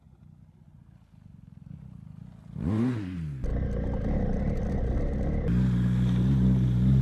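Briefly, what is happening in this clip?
BMW R 1250 GS boxer-twin engine revving up and down as the motorcycle is ridden off-road.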